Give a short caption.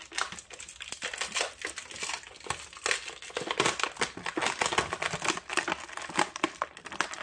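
Clear plastic packaging bag crinkling loudly as an action figure is worked out of it, a dense, irregular crackle throughout.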